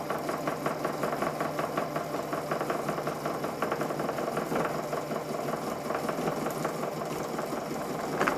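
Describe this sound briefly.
Sieg SX3.5 milling machine with a face end mill cutting a metal block: a steady motor hum under the rapid chatter of the cutter's teeth.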